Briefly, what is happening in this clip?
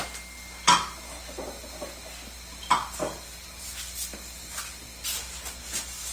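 A few knocks and clatters of metal pans being set on a gas stove's grates.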